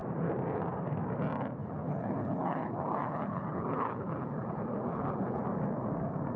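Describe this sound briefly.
Jet noise from a single F-35B's F135 afterburning turbofan as the fighter flies steep climbs and inverted passes overhead.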